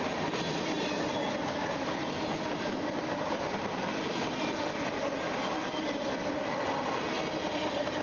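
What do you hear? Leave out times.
Freight cars of a passing train rolling by: a steady, loud rumble and clatter of steel wheels on the rails.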